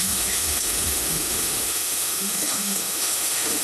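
Onion and tomato masala paste sizzling steadily in hot oil in a metal kadai while a metal spatula stirs it and scrapes across the pan, with a few sharper scrapes.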